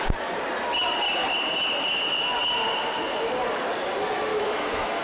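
A loud sudden thump, then a long, steady, high whistle blast of about two and a half seconds over crowd chatter in the pool hall. It is typical of the referee's long whistle calling backstroke swimmers into the water for the next heat.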